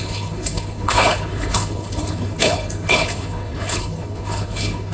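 Whole mutton leg being rubbed with marinade by hand inside an aluminium pot: the meat and hand knock and scrape against the pot's metal sides about half a dozen times, at irregular intervals.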